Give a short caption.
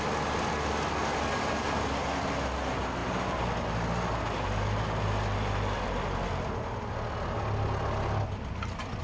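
Ursus tractor's diesel engine running steadily under way, heard close from the cab.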